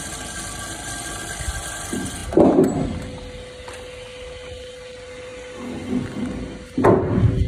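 Wire-stripping machine running steadily as thick 600 MCM copper cable feeds through it. About two and a half seconds in and again near the end there are two loud clunks of the heavy cable knocking against the machine and the steel floor plate, while the machine keeps humming.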